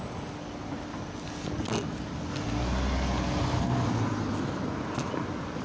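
Street ambience with a motor vehicle's low engine rumble swelling in the middle, and a sharp knock about one and a half seconds in, then a smaller one near the end.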